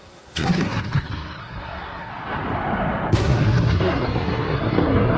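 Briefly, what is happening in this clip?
A 60 mm red-comet salute shell fired from a mortar.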